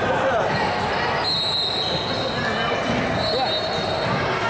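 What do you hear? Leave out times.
Echoing sound of a basketball game in a large gym: a ball bouncing on the hardwood court and unclear voices of players and onlookers. High sneaker squeals come several times.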